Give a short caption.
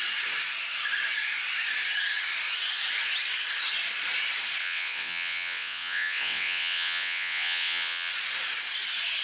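Several 1/10-scale 4WD short course RC trucks racing on a dirt track, their electric motors and drivetrains giving high whines that rise and fall as they speed up and slow down, over a steady hiss.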